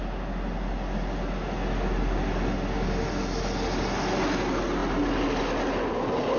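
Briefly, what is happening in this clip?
SNCF Fret BB 69400-class diesel locomotive (no. 69447) passing close under power. Its engine drone grows louder as it nears and stays loud as it goes by, together with the noise of its wheels on the rails.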